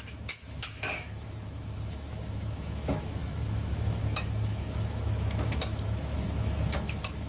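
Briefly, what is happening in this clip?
Mee goreng mamak being stir-fried in a large wok: a metal spatula repeatedly scrapes and clanks against the wok while the noodles sizzle, over a steady low rumble.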